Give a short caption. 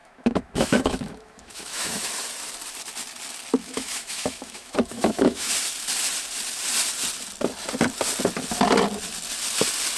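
Items being handled in a portable compressor car fridge.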